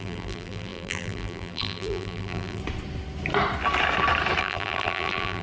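Close-miked mouth sounds: a few short lip smacks, then a longer drink from an insulated water bottle in the second half, over a faint steady hum.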